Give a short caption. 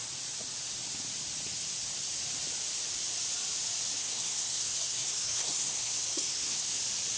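A steady high-pitched hiss that grows slightly louder over the span.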